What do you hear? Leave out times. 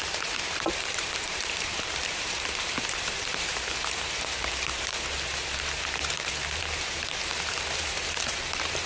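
Rain falling on wet leaf litter: a steady patter dotted with many scattered, sharp drop ticks at irregular intervals.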